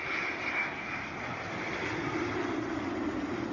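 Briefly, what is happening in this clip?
Jet airliners on landing approach passing low overhead.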